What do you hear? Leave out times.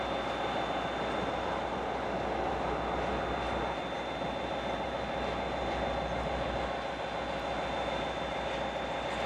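Class 66 diesel-electric locomotive.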